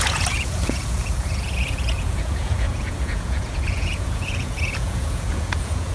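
Water splashing as Muscovy ducks paddle, about the first half-second, then a string of short, soft Muscovy duck calls every second or so.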